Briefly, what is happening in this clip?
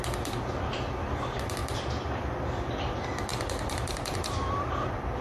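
Plastic fire button of a SMOK Scar-18 vape mod clicked in quick bursts.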